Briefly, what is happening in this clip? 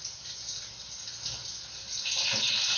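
Zucchini fritters frying in hot oil.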